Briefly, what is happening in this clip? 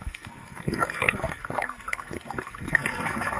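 Scuba regulator breathing heard underwater.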